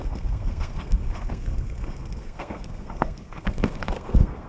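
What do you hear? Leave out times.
Mountain bike rolling down a rocky dirt trail: tyres crunching over rock and the bike rattling with sharp knocks of chain and frame, over a steady low rumble.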